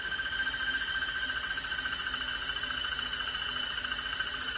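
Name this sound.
electric motor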